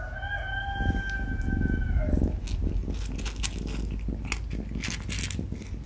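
A cat crunching dry kibble, a run of small crisp crunches in the second half. For about the first two seconds a long, steady animal call sounds over it.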